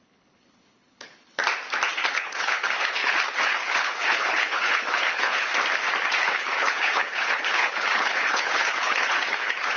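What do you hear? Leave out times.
A small standing crowd applauding: near quiet, one early clap.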